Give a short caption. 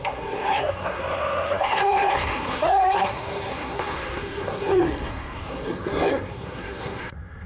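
Fast electric RC speedboat's TP Power 4050 2300kV brushless motor whining as it runs across the water, with the pitch rising and falling about half a dozen times as the throttle is pushed and eased, over a hiss of water.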